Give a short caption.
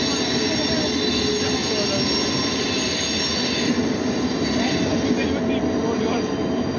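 Locomotive running through a rail tunnel, heard from inside its cab: a steady loud rumble of the running gear with high-pitched wheel squeal from the wheels pressing against the rail on the curve.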